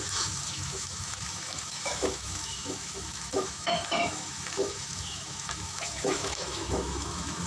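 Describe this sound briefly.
Sliced onions, green chillies and ground spices sizzling in hot oil in a kadai as a spatula stirs and scrapes them around the pan.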